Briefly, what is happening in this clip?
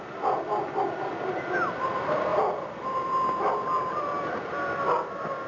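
Several dogs howling together, long wavering howls overlapping at different pitches with short falling yips among them.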